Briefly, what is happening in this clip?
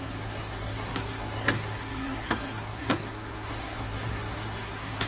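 Clear plastic vapor barrier crackling in scattered sharp clicks, about nine of them, as it is pressed by hand back onto the door's adhesive, over a steady low hum.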